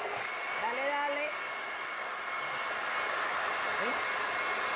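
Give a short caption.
Countertop blender with a glass jar, its motor running steadily as it churns a thick frozen fruit smoothie, with a steady high whine over the whir.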